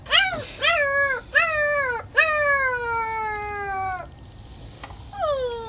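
Puppy howling: three short calls that rise and fall, then a long call that slides down in pitch, and after a short pause another long howl begins near the end.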